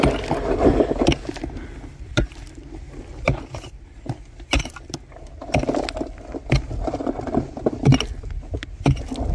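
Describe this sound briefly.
Hand digging in dry, stony earth.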